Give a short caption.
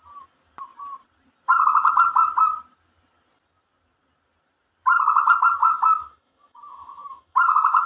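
Zebra dove (perkutut) cooing.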